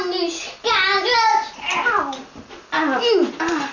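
Children's high-pitched voices, talking or calling out, words not made out.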